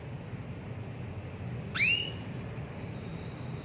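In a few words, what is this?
canary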